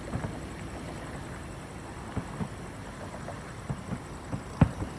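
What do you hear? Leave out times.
Distant fireworks going off: irregular dull booms over a steady background rumble.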